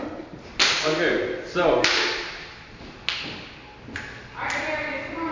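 Several sharp thumps about a second apart, each ringing on in a bare, echoing room, mixed with voices.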